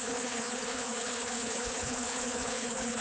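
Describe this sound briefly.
Dense, steady buzzing of a large number of honey bees flying about in a robbing frenzy over exposed combs of crystallized honey.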